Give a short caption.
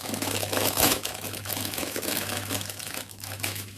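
Plastic wrapper on a stack of biscuits crinkling and tearing as it is opened and handled.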